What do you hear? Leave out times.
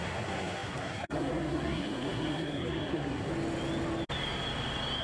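Fire apparatus engines running, a loud steady drone.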